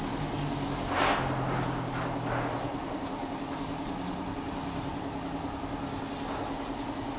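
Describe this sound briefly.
Gas welding torch flame hissing steadily on the edge of a steel car fender panel, over a constant low hum.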